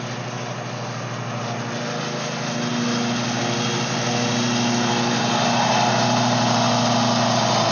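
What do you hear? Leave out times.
Ariens Ikon XD zero-turn mower's Kawasaki FR691V V-twin engine running steadily and growing louder as the mower drives closer.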